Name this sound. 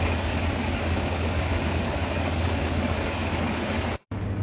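machinery hum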